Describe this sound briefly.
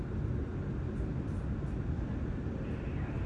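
J/Z subway train running on elevated track, heard from inside the car: a steady rumble of wheels and running gear.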